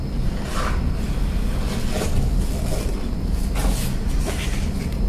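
Paper sheets and a satin ribbon being handled as the ribbon is threaded through punched holes and tied: a few short, soft rustles.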